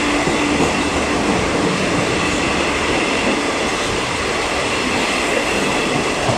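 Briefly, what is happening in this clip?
Passenger train coaches rolling past close by, with a steady rumble and rattle of wheels on the rails.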